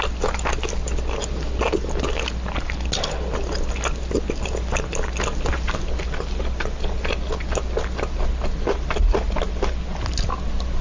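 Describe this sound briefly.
Close-miked eating of rice cake soup and kimchi.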